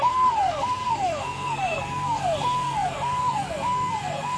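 Fire engine siren sounding a repeated falling note, almost two cycles a second, over the truck's running engine. It cuts off suddenly near the end.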